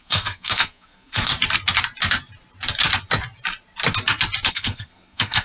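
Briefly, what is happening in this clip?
Typing on a computer keyboard: quick runs of keystrokes in bursts, broken by short pauses.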